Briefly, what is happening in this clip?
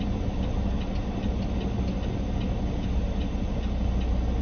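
Semi truck's diesel engine running steadily at low revs.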